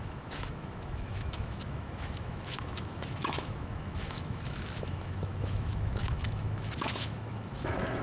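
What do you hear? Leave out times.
Tennis balls struck by rackets in a forehand drill: sharp pops.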